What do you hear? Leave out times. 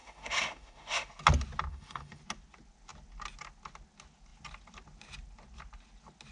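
Hand screwdriver working screws out of the factory radio and display's metal mounting bracket: a run of small clicks and scrapes.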